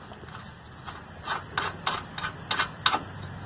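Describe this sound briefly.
Light metal clicks and ticks as a castle nut is spun by hand onto the stud of a new outer tie rod end: a few scattered clicks.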